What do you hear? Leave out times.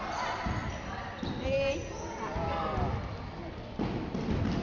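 Basketball bouncing on a sports-hall floor during live play, with players' voices calling out over it.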